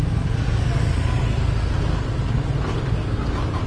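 Street traffic of small motorcycles and scooters riding past close by, a steady low rumble of engines and tyres.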